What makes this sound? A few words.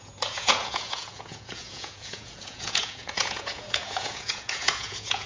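paper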